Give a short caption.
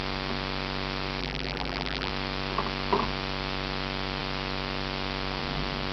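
A steady electrical hum made of several fixed tones.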